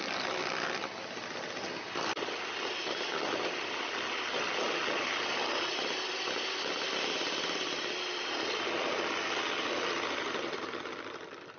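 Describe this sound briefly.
Electric hand mixer running, its wire beaters whipping margarine in a plastic bowl as it is creamed until pale.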